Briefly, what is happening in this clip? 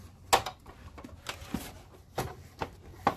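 Plastic top cover of a BenQ HT2050 projector being pressed onto its chassis: a long run of irregular sharp clicks and knocks as the snap clips seat and the plastic panels knock together.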